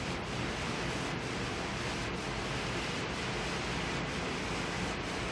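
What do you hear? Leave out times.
Steady rain falling over a city: an even, dense hiss with a low rumble underneath.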